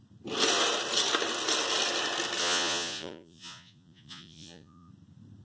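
Plastic building blocks clattering and rattling together in a loud, dense tumble for about three seconds, then a few lighter separate clicks.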